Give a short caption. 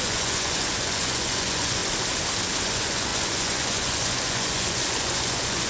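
Steady rushing of falling water: an even, unbroken hiss with no rises or pauses.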